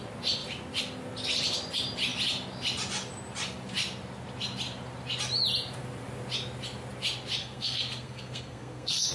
Tommy Thompson Park, Toronto, ON, Canada - WLD 2018: Swallows at Tommy Thompson Park
A covered outdoor education area in Tommy Thompson Park that has been taken over by swallows as a nesting area.
18 July 2018